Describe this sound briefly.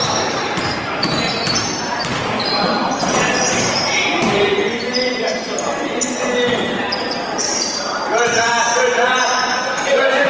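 A basketball dribbled and bouncing on a hardwood gym floor during live play, with players' and spectators' voices, short high sneaker squeaks, and echo from the large hall.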